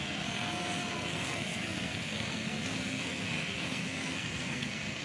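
Several ATV (quad bike) engines running at once, their buzzing notes rising and falling as the machines ride about.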